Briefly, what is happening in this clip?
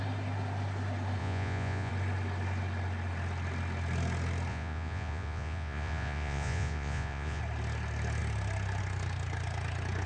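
Eicher 5660 tractor's diesel engine running steadily while it drives the hydraulics that raise a tipping trailer to dump soil.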